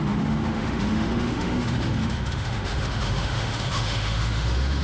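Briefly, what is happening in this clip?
Engines of several cars and trucks idling and revving as they drive past one after another, with changes in sound where one vehicle gives way to the next.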